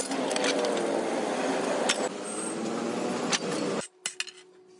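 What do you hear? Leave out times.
Steel fabrication noise in quick cuts: clanks and knocks of heavy cut steel plates being handled and light hammer taps on steel.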